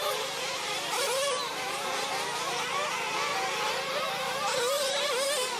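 Several nitro-powered 1/8-scale RC truggy engines racing together, their overlapping high-pitched whine rising and falling constantly as the drivers throttle on and off.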